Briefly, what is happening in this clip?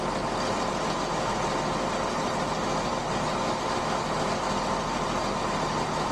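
Chiltern diesel multiple unit pulling away from the platform, its underfloor diesel engines running under power.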